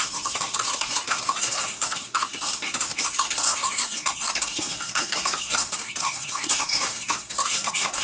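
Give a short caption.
Chickens clucking, a mother hen with her chicks, over a dense, continuous run of short clicking sounds.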